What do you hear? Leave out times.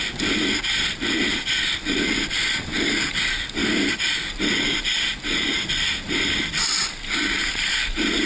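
A mountain-bike racer breathing hard in a quick, even rhythm close to the microphone, over a steady hiss of wind and tyres on the path.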